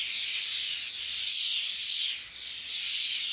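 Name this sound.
starling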